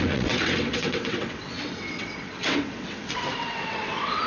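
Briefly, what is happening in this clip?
Plastic trim clips clicking and popping as the door card is prised off a Peugeot Boxer van's rear door, a rapid scatter of sharp clicks.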